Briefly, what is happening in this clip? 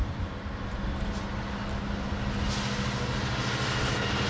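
Diesel commuter-train locomotive approaching.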